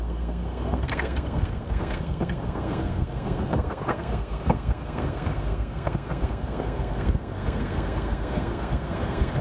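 Hong Kong double-decker tram running along its rails: a steady low rumble with scattered clicks and knocks from the wheels and car body.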